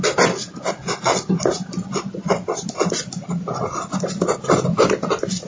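A pen writing on paper: faint, quick, irregular scratches of the pen strokes.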